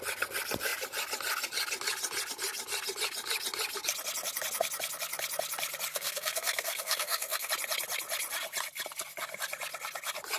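A scissor blade being ground flat on a wet whetstone in quick, steady back-and-forth scraping strokes. The scissors are badly worn, so the blade needs heavy grinding.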